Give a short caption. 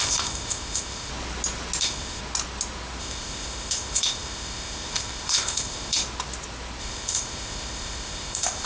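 Scattered, irregular clicks of a computer mouse and keyboard, single and in quick pairs, over a faint steady low hum.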